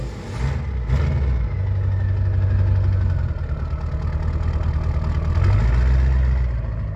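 Old-body-style Ford pickup's 7.3-litre diesel V8 running at the exhaust tip, with a turbo whistle riding over the engine. The pitch falls as the revs drop about half a second in, then the engine revs up again a little before the end.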